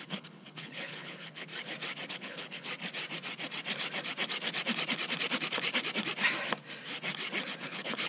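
Silky F-180 folding saw cutting through a branch in quick, steady back-and-forth strokes, with one short break about six and a half seconds in.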